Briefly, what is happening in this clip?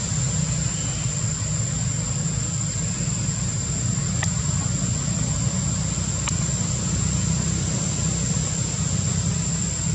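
Steady high-pitched insect drone over a constant low rumble, with about five short sharp clicks scattered through it.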